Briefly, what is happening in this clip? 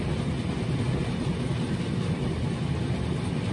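Steady running noise of a train hauled by steam tank locomotive 78 468, a Prussian T 18, rumbling across a viaduct.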